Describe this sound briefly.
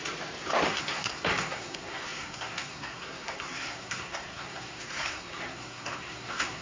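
Several Schatz swinging wall clocks ticking at once, their ticks overlapping out of step.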